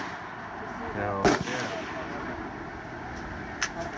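A single loud rifle shot about one and a half seconds in. Near the end come a few light metallic clicks from the lever action of a Marlin 1895 rifle being worked.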